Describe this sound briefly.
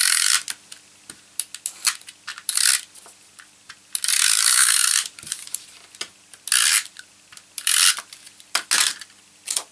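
Stampin' Up! SNAIL adhesive tape runner rolled along card stock in about seven strokes, each a short rasp.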